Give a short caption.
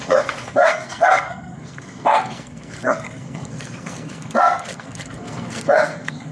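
A dog barking over and over.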